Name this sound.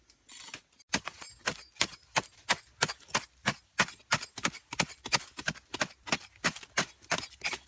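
digging bar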